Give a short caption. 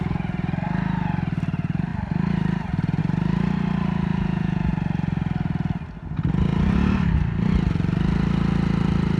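Hero Splendor's single-cylinder four-stroke engine revving up and down again and again under heavy load, the motorcycle bogged in wet mud with its rear wheel spinning.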